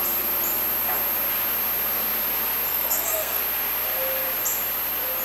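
Forest ambience: a steady hiss with a constant very high whine, a handful of short high-pitched bird chips, and from about two and a half seconds in several short, low whistled bird notes.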